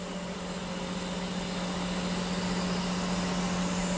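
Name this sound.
crane engine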